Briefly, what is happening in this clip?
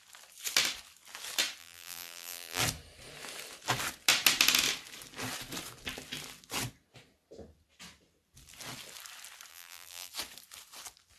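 Hands squeezing and stretching a thick slime loaded with foam beads and plastic bag scraps: irregular runs of crinkling and crackling as the slime is worked, with two brief lulls.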